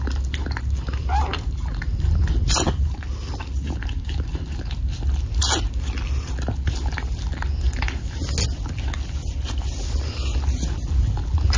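Siberian Husky mother licking and mouthing a newborn puppy: wet licking and chewing noises, with sharp clicky smacks every few seconds over a steady low rumble.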